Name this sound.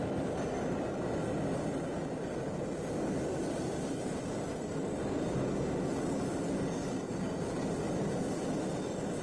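train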